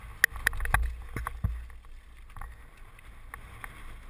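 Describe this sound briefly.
Downhill mountain bike clattering over a rocky dirt trail at speed: frame and parts rattle, with many sharp irregular knocks from rocks, over tyre noise on dirt and wind rumbling on the camera microphone.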